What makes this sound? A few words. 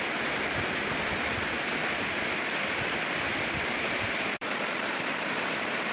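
rain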